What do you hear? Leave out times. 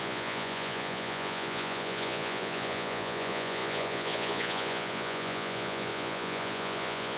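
River water rushing over rock ledges and low cascades in rapids: a steady, unbroken rush of white water.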